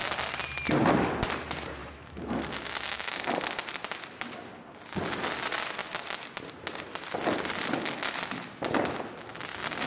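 Firecrackers going off repeatedly: a sharp bang every second or two, with crackling in between.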